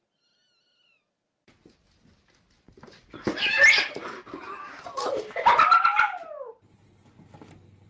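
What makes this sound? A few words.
cat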